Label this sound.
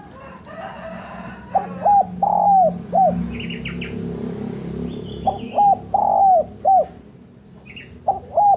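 dove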